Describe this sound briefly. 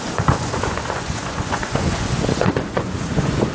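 Fireworks display going off: a dense, continuous crackle with many sharp bangs of bursting shells at irregular intervals.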